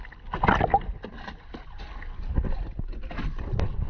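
Sea water splashing and lapping at the surface against a boat's hull, in irregular bursts over a low rumble, growing louder near the end.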